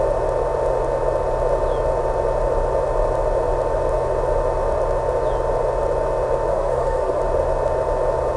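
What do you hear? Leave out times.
Steady static hiss with a constant whine and low hum from an analog FPV video receiver's audio channel.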